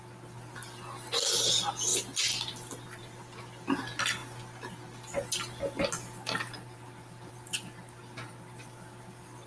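Close-up eating sounds from a plate of steamed mussels: a short wet smacking sound about one and a half seconds in, then scattered light clicks of mussel shells being handled against each other and the platter, with soft chewing.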